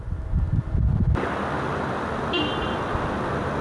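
Wind rumbling on the microphone for about the first second, then a steady outdoor background hiss, with one short high-pitched toot about two and a half seconds in.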